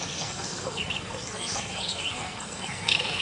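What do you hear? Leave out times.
A chorus of birds chirping and calling, many short high notes overlapping over a steady background hiss.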